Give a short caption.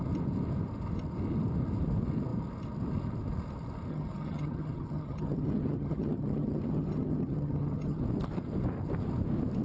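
Loud wind buffeting on a handlebar-mounted GoPro's microphone while cycling on asphalt, mixed with tyre rolling noise.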